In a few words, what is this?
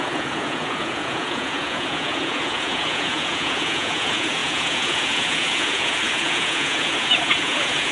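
water cascade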